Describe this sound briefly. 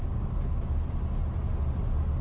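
Scania N230UD double-decker bus's five-cylinder diesel engine running under way, heard from inside the passenger saloon as a steady low drone mixed with road noise.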